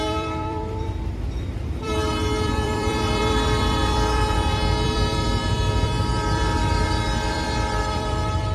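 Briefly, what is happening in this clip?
ALCO diesel locomotive's air horn blowing the grade-crossing signal, long, long, short, long.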